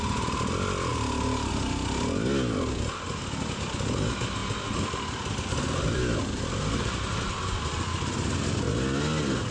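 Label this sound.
dirt bike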